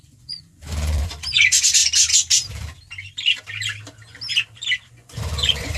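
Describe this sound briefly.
Budgerigar calling in a nest box.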